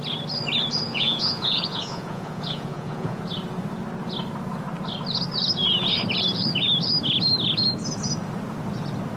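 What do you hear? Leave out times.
Small songbirds calling faintly.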